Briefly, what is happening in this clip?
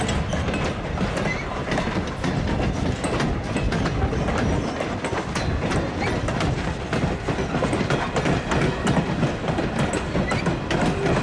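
Wooden passenger coaches of a steam train rolling past at low speed.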